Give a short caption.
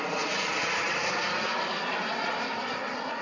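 Radio-controlled model jet flying past overhead.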